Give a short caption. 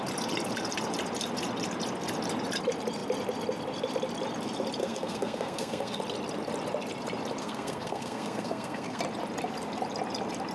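Clicks and knocks of a plastic bottle being handled and its cap opened.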